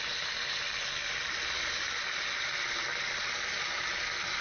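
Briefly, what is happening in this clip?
Loud, steady sizzling of wet cut vegetables being tipped into hot oil and fried meat in a cooking pot.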